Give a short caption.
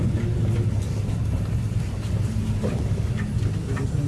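Indistinct background voices of people talking, over a steady low hum.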